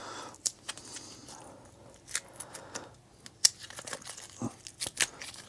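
Powder coating being scraped and peeled off a lead carp weight: irregular small scratches and sharp clicks.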